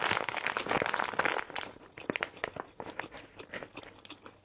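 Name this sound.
chewing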